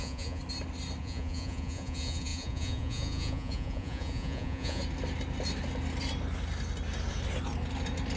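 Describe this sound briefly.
Motorcycle engine running at low speed over a rough gravel road: a steady low engine hum with a continuous rattling clatter.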